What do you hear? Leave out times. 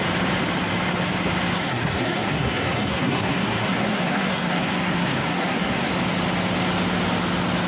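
Boat engine running steadily.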